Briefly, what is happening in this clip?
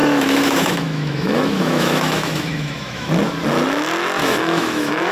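Holden Commodore's engine revving hard during a burnout, its pitch rising and falling again and again, with a few revs held briefly near the top.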